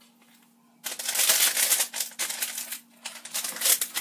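An instant mashed potato packet crinkling and rustling as it is handled, a rapid crackle that starts about a second in and runs for about three seconds.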